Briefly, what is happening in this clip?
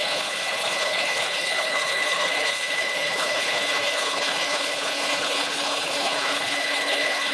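Vorwerk 250 W dirty-air vacuum cleaner, its fan sitting right behind the nozzle, running steadily on a Miele Electro Comfort power nozzle with the brush turned off. A steady high whine rides over the rush of air.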